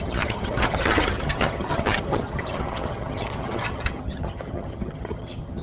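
Bicycle lifted off the ground and wheeled away, its metal parts rattling and clicking for about three and a half seconds, with a few short bird chirps.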